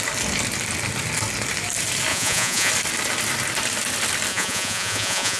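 Chicken breast pieces sizzling steadily in garlic butter in a non-stick frying pan over a low-to-medium flame, with fine crackling throughout. Metal tongs turn and shift the pieces in the pan.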